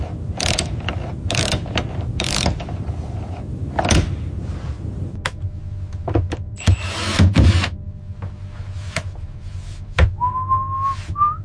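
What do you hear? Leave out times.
Irregular clicks and clanks of hand tools being worked, with no words.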